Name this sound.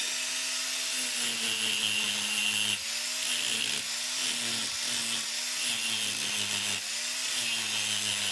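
angle grinder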